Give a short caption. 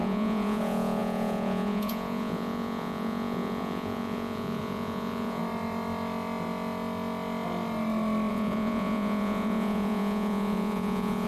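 Vacuum pump of a screen-separator machine running with a steady hum while its suction holds the phone's glass.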